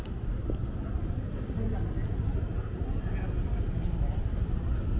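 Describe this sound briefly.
Busy city street ambience.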